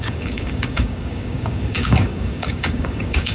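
Scattered small, sharp clicks and crackles of stiff clear vacuum-formed plastic packaging being bent and pried as a metal kit part is worked free of it.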